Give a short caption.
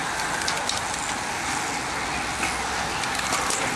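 A bunch of racing bicycles riding close past: tyres hissing on tarmac with scattered clicks from freewheels and gear changes.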